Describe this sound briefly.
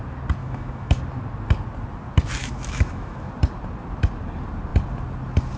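A soccer ball being juggled, kicked up again and again with the foot.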